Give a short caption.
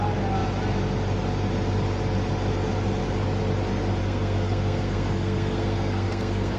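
A steady low hum.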